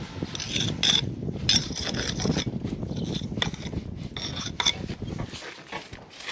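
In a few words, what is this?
brick jointer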